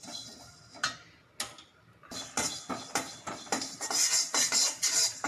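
A perforated steel spatula scraping and clinking against a stainless steel kadai as it stirs sesame seeds being dry-roasted. The scrapes come sparsely at first, then thicker and faster in the second half.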